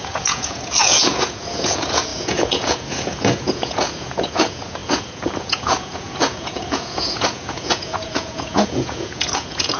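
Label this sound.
food crunching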